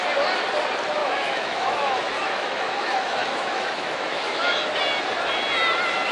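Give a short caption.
Steady ballpark crowd murmur: many spectators talking at once.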